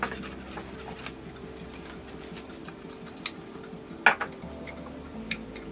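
Small clicks and clinks of a glass test vial and its cap being handled on a countertop, a few scattered taps with the sharpest a little past halfway.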